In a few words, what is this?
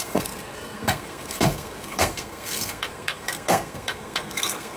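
knocking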